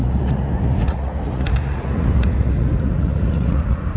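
Wind rumbling steadily on the camera's microphone, with a few faint sharp clicks in the first couple of seconds.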